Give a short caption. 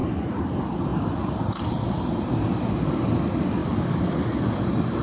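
Fast mountain stream rushing over rocks: a steady, loud rush of white water.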